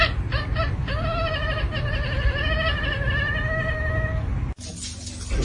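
Ginger domestic cat yowling: a few short meows, then one long, drawn-out yowl with a slightly wavering pitch that lasts about three seconds and cuts off suddenly.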